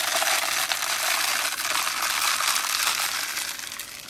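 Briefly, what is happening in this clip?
Birdseed pouring from a plastic bag into a plastic drink bottle.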